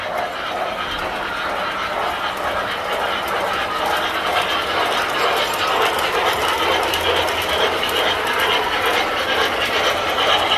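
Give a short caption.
Tinplate model trains running on the layout: a steady whirring rumble of motors and wheels on the track with fine clicking, growing gradually louder.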